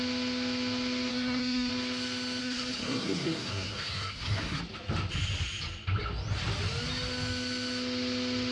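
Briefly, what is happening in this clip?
Haas VF4 CNC vertical machining centre cutting metal under flood coolant: a steady pitched spindle whine over the hiss of coolant and cutting.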